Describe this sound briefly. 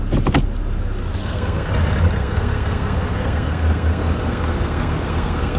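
A car's engine idling with a steady low hum, heard from inside the car with the door open.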